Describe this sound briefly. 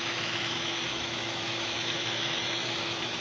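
Jeweller's gas torch flame hissing steadily while it heats a metal ring to anneal it, with a steady low hum underneath.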